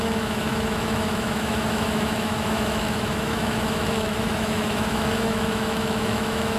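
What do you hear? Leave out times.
Hubsan X4 Pro H109S quadcopter's motors and propellers humming at a steady pitch as it flies home on automatic return-to-home, with one brief dip in pitch late on.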